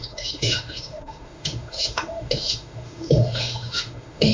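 Wooden spatula scraping and clicking against the inside of an enamelled pot as a thick mixture of chopped peaches and sugar is stirred to dissolve the sugar. Faint, with a few sharper knocks in the second half.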